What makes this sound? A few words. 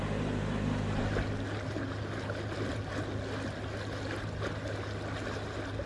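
boat engine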